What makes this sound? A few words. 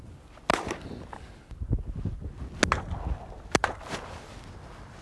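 shotgun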